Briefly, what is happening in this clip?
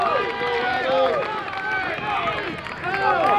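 Many voices of spectators and players yelling and cheering over each other, with scattered claps, as two runs score on a base hit in a youth baseball game.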